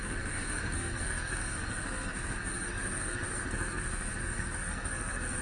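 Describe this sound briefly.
Off-road vehicle engines (ATV and side-by-side) idling steadily.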